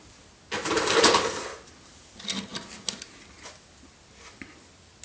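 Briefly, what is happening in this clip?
Hands working HO model railroad flex track and small plastic parts.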